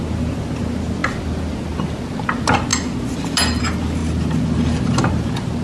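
Combination wrench turning the brake caliper bracket bolts, with several scattered sharp metal clicks and clinks as the wrench is worked and reset on the bolt, over a steady low hum.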